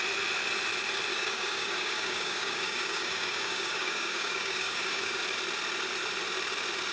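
Electric countertop food processor running steadily at full speed, its blade chopping and puréeing a pesto mixture with olive oil.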